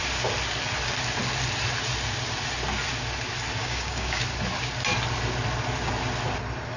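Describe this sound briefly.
Chopped tomatoes and fried onions sizzling in a non-stick frying pan while a wooden spatula stirs and scrapes through them. A few short knocks of the spatula against the pan.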